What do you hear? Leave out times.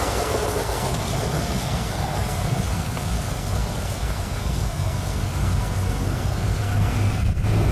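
Aster Gauge 1 electric model train (New York Central 'Commodore Vanderbilt' Hudson with four cars) running on garden track.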